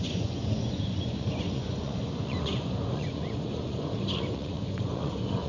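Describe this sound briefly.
Steady low rumble of wind on the microphone.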